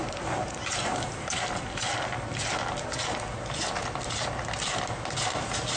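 Kitten pawing and scratching in pellet cat litter: a string of short, scratchy rustles and rattles of the pellets, about one or two a second.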